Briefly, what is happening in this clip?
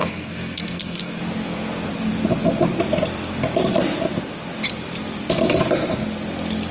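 Hand blind-rivet (pop-rivet) gun being squeezed repeatedly to set rivets in a gusset plate.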